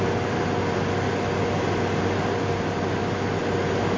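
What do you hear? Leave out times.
John Deere 7800 tractor's six-cylinder turbo-diesel engine running at a steady speed, heard from inside the cab: a constant drone with an unchanging pitch.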